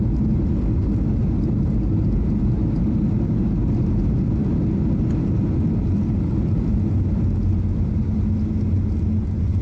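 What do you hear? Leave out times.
Cabin noise of a Boeing 737-800 decelerating on the runway just after touchdown: a loud, steady rumble of its CFM56 engines and wheels.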